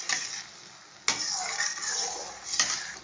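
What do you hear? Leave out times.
Metal ladle stirring thick, bubbling semolina kesari in a steel kadai.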